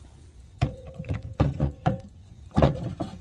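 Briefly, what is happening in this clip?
Metal hardware and hand tools clinking and clattering as they are handled, in several bursts of sharp clicks and knocks with pauses between.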